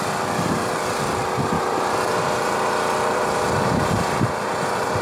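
Diesel engines of two CN SD75I locomotives (EMD 16-cylinder 710 two-stroke engines) on an approaching train, a steady drone.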